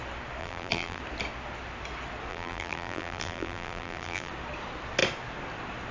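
Metal forks clicking and scraping against ceramic plates while spaghetti is twirled and eaten: a few scattered sharp clinks and small ticks, the loudest about five seconds in.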